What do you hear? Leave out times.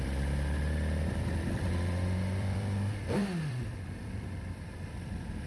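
Motorcycle engine running at low revs with a steady note.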